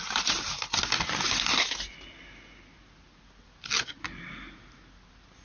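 Paper leaflets rustling and crinkling as they are handled and unfolded, busy for the first two seconds, then one short rustle about four seconds in.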